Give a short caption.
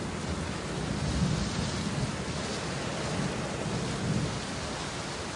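Thunderstorm with steady heavy rain and rolling thunder.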